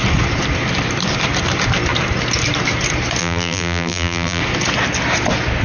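Knife slitting open a porgy's belly on a wooden cutting board: a run of small, irregular crackling ticks and scrapes over a low steady hum.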